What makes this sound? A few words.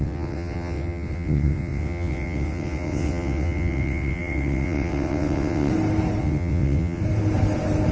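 truck engine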